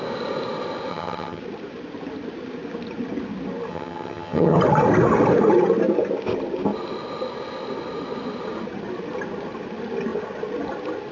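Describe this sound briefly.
Scuba diver breathing through a regulator underwater.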